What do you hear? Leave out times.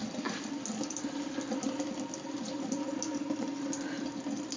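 Water running steadily from a bathroom tap into a sink, with faint small clicks over it.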